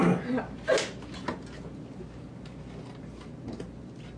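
A small cardboard gift box being handled and opened: a short rustle, a sharp knock about a second in, then a few faint clicks.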